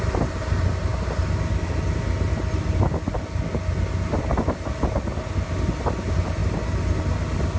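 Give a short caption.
Tow boat's engine running steadily at towing speed, with wind buffeting the microphone and water rushing in the wake.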